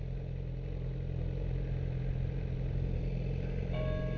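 Yamaha R6 sport bike's inline-four engine idling steadily at a stop, heard from the rider's seat. Near the end a brief, clear steady tone sounds for about a second.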